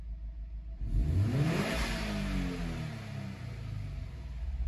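Subaru WRX STI's turbocharged flat-four engine idling, then free-revved while standing still: the revs jump about a second in, climb quickly, fall back slowly, and pick up again near the end.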